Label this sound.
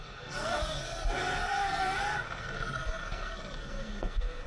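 electric dirt bike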